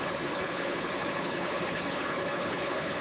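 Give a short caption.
A 76-inch Bullard vertical turret lathe running with its table turning: a steady machine hum with several constant tones over it.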